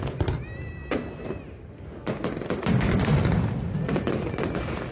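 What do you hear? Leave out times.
Aerial fireworks bursting: sharp bangs and crackles.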